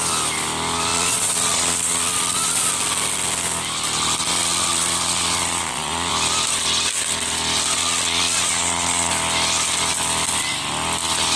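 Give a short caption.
Mitsubishi TB43 backpack brush cutter's two-stroke engine running at cutting speed, easing off briefly several times and picking up again. An odd noise comes from the gear box at the cutting head, which the owner puts down to too little grease there.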